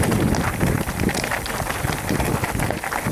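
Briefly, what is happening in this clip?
Mountain bike rolling fast down a dirt forest track: tyres on gravel, frame rattle and wind buffeting the camera microphone.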